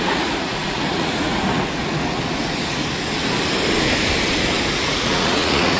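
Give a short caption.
Steady hiss of a self-serve car wash's high-pressure wand spraying soapy water onto a car's hood and front bumper.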